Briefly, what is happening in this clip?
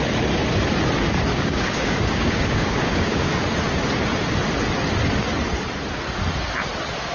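Heavy tropical-storm rain pouring down, with wind buffeting the microphone as a low rumble.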